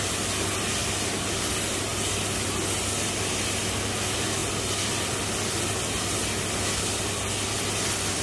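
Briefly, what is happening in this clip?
Gas burner of an automatic robot wok running steadily under the rotating wok: an even rushing noise with a low hum underneath.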